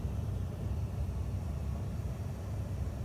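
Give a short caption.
1998 Dodge Ram 1500 pickup engine idling steadily at about 900 rpm, a constant low rumble heard from inside the cab.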